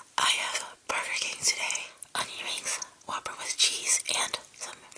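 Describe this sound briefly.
A woman whispering close to the microphone, breathy and unvoiced, in short phrases with pauses between them.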